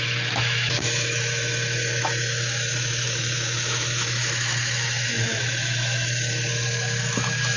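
A steady low hum with a hiss over it, broken by a few light clicks about half a second, a second and one and a half seconds in.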